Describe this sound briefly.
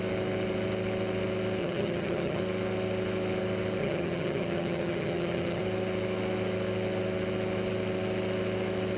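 Powered parachute's engine and propeller running at steady power in flight, heard close up from the craft's own onboard camera: a constant drone that holds one pitch, with a steady hiss over it.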